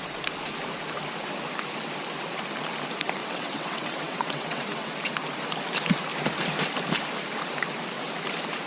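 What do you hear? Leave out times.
Steady rain with rainwater running, heard as an even hiss flecked with small scattered taps.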